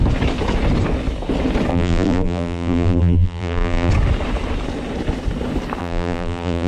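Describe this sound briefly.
Mountain bike ridden along a dirt trail, with wind buffeting the microphone in uneven low gusts and rolling trail noise. There are a few short knocks.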